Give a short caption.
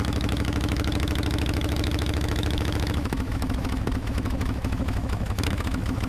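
Harley-Davidson V-twin engine running through its muffler while riding.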